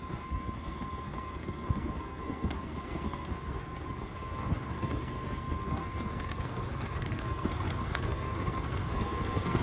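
A train rolling by: a steady low rumble with scattered clicks of wheels on the rails, slowly getting louder toward the end, with wind noise on the microphone.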